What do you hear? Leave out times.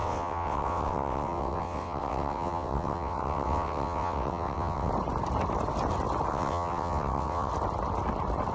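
Steady road noise from a Voltbike Yukon 750 fat-tire electric bike riding on a gravel road: its tyres run over loose gravel while wind rushes over the handlebar-mounted microphone.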